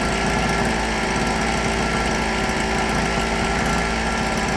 corner nepszinhas
stand of a roma street seller